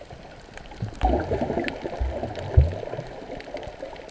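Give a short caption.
Muffled underwater water noise heard through a camera in its housing.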